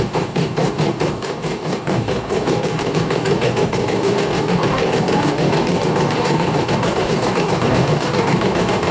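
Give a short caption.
CNY portable computerized embroidery machine stitching a design, its needle bar making a rapid, even clatter of stitches. The covers are off, so the mechanism is exposed.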